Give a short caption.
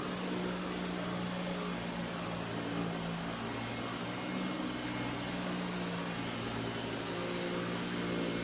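Vintage Eureka Rotomatic Powerteam canister vacuum running with its power nozzle being pushed over carpet: a steady motor hum with a thin high whine.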